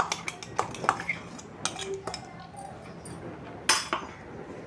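A few light clinks and taps of a kitchen utensil against a steel mixing bowl, spaced irregularly, with the loudest one about three and a half seconds in.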